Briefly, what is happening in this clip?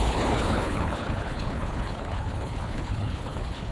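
Light rain falling on a wet city street, with a steady low traffic rumble.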